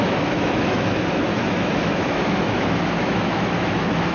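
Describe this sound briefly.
Steady cabin noise in the cockpit of an Embraer Legacy 600 business jet in flight on the landing descent: an even rush of airflow with a low steady hum.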